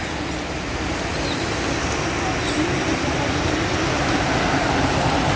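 A police SUV drives up and passes close by, its engine and tyres growing louder over a steady city traffic hum.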